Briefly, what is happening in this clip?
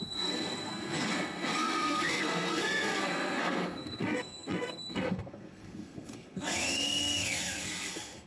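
Power drill drilling holes, running in repeated bursts that speed up and slow down.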